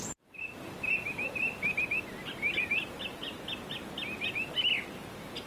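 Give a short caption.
Small birds chirping and twittering continuously in quick high runs.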